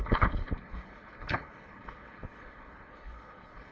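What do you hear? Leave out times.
Knocks and thuds of a firefighter getting down from a fire engine's cab and stepping to its pump panel.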